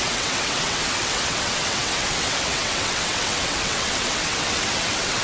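Steady, loud FM radio hiss from a software-defined radio receiver tuned to the ISS 2-metre amateur downlink, with no voice on the channel between transmissions of the ARISS contact.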